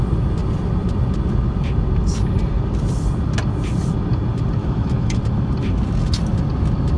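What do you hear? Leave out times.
Audi A6 sedan driving at road speed, heard inside the cabin: a steady low rumble of engine and tyre noise.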